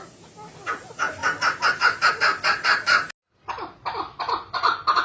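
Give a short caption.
Chukar partridge calling.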